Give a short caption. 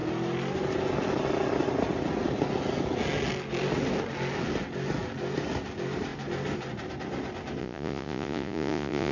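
Several pickup trucks' engines revving hard during burnouts and donuts. The engine pitch repeatedly climbs and falls over the steady hiss of spinning tyres, with occasional sharp cracks.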